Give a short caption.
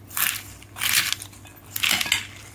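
Shredded salad leaves being tossed with a utensil in a glass bowl.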